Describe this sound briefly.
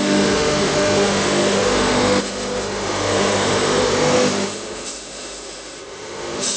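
Bench grinder running with a steady motor hum while the eye of a steel sewing needle is ground off against its stone wheel. A hissing grind comes and goes as the needle is pressed to the wheel.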